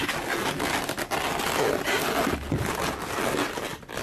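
Latex twisting balloons squeaking and rubbing against each other as a long balloon is wrapped and twisted by hand, with a few short squeaks in the second half.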